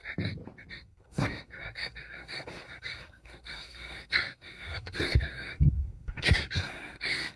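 Rapid, heavy breathing of a man close to the microphone, in quick, irregular breaths, with a few dull thuds in the second half, the sharpest about two-thirds of the way in.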